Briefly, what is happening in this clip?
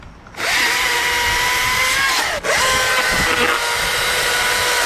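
STIHL MSA 220 C battery chainsaw running at full speed with a high, steady electric whine, its pitch sagging at moments as the chain bites into wood.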